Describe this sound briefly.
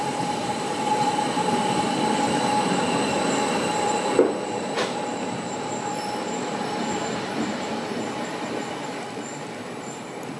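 ODEG Stadler KISS double-deck electric multiple unit pulling out and accelerating past: a steady electric traction whine with a tone rising as it gathers speed, wheels clattering over rail joints, louder as the cars pass.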